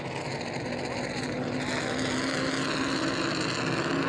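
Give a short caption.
Race truck engines running.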